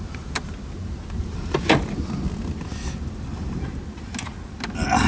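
Hands handling a small car dash speaker and its wiring under the dashboard: a few sharp plastic clicks and knocks, the loudest about one and a half seconds in, then a short rustle near the end, over a low steady background hum.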